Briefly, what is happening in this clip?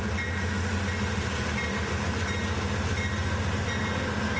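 Norfolk Southern diesel locomotives hauling a loaded auto-rack train pass close by, with a steady, heavy engine rumble over rolling wheel noise on the rails.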